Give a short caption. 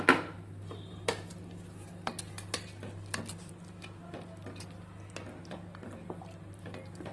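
Spatula stirring vermicelli in water in a stainless steel pot, with scattered knocks and scrapes against the pot.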